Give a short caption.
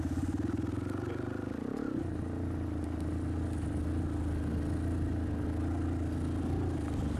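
Dirt bike engine running under way on a trail, its revs rising and falling as the rider works the throttle.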